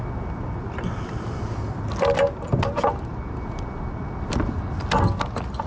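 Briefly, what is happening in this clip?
Knocks and clatter of a caught fish and gear being handled on a kayak.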